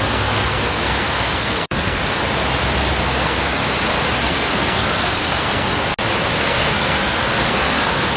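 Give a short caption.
Steady hiss of heavy rain and tyres spraying on a wet freeway, with the low engine sound of passing trucks swelling now and then. The sound breaks off briefly a few times where clips are joined.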